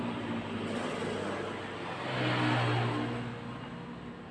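A passing motor vehicle's engine, growing louder to a peak about two and a half seconds in and then fading away.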